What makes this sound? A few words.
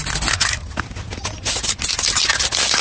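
spray paint can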